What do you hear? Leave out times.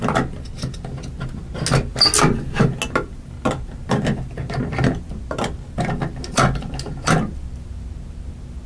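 Plastic parts of a K-Rain sprinkler indexing valve being handled and fitted back together: irregular clicks, knocks and rubbing.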